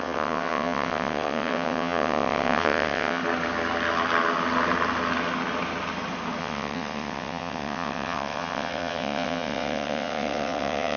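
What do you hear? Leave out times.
Helicopter lifting off and climbing, its rotor and engine running steadily throughout.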